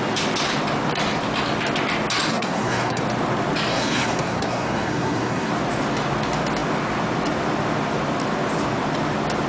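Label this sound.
touchscreen taps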